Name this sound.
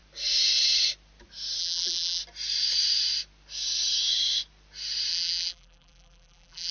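owl chick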